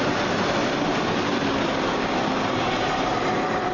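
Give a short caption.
Northern Class 195 diesel multiple unit running past along the platform: wheels on the rails and engine noise.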